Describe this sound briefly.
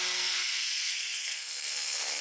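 Woodland Mills portable bandsaw mill.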